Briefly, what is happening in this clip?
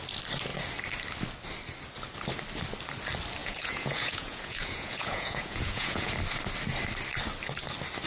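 A toothless Cavalier King Charles spaniel gumming a dental stick: irregular chewing clicks and soft crunches throughout.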